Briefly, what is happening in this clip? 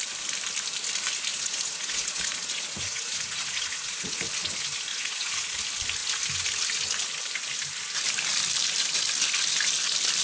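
Running water.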